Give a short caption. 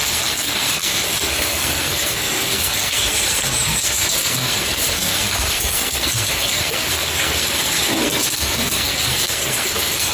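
Steady rain falling on leaves, with scattered louder drops.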